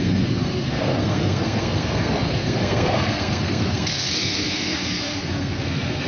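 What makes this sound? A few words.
factory machine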